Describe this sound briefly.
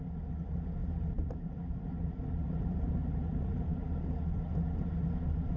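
Steady rush of wind and road rumble on the microphone of a camera riding on a moving bicycle, with a few brief rattles along the way.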